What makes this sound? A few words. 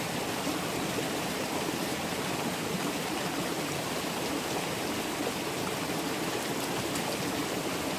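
stream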